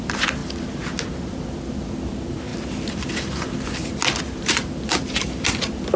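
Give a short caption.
A deck of tarot cards being shuffled by hand.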